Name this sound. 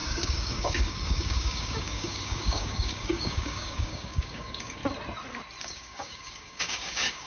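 rooster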